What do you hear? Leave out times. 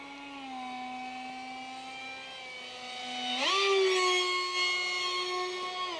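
Whine of a Fasttech 2212/6 2700 Kv brushless outrunner motor driving a three-bladed 6x3 carbon prop on a small foam RC park jet in flight. The pitch shifts up and down several times.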